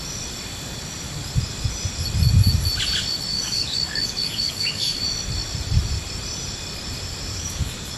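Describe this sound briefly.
Insects chirring in a steady high-pitched chorus that pulses in a fast, even rhythm, with a few low rumbles and light clicks now and then.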